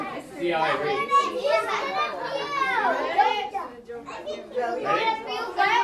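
A group of children's voices shouting and squealing over one another with excitement. About two and a half seconds in, one high voice slides sharply down in pitch.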